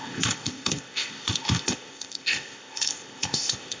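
Typing on a computer keyboard: irregular key clicks, the loudest coming in a quick cluster in the first half.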